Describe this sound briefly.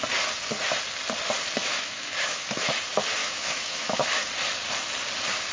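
Corn kernels, minced pork and carrot sizzling in a metal wok while a wooden spatula stirs them, scraping and knocking against the pan in many short strokes.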